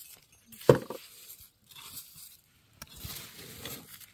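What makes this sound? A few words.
hand rake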